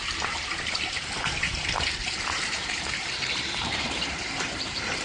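A thin stream of water trickling down a tarmac lane: a steady soft trickle with scattered small clicks.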